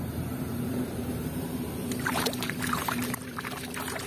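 A toy being swished and splashed by hand in shallow water to wash it, a rapid run of splashes starting about two seconds in. A steady low hum runs underneath.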